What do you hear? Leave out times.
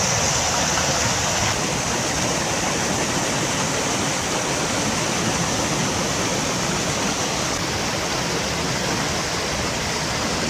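Small creek waterfall pouring into a pool: a steady rush and splash of falling water.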